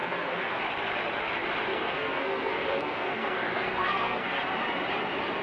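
Amusement-park din: a steady, dense wash of ride machinery and crowd noise, dull and cut off in the treble as on an old 16 mm film soundtrack. A few faint sounds briefly rise and fall in pitch above it about three and a half seconds in.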